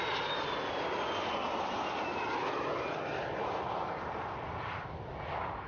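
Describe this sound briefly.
Mitsubishi F-2B fighter's single turbofan engine on landing approach: a loud jet roar with a high whine that slides down in pitch as the aircraft passes.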